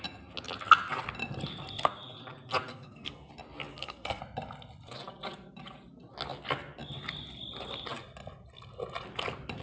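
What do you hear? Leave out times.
Hands pressing and squishing in a glass bowl.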